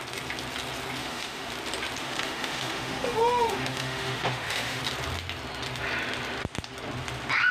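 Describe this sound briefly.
Sliced meat and whole eggplants sizzling steadily on the grill plate of an Imarflex 8-in-1 electric griller, with a few sharp clicks of metal tongs against the plate.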